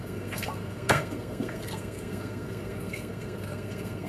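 Water draining from old canister-filter hoses and dripping into an aquarium: scattered plinking drops, the sharpest a little over a second in, over a steady low hum.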